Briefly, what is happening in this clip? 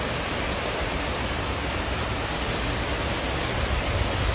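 Stream water rushing steadily, an even hiss of flowing water.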